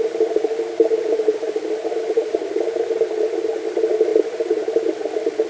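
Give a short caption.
Water bubbling and churning, heard underwater beneath a small cascade pouring into a stream. It is a dense, muffled bubbling that stays steady, with its sound packed into the lower middle range.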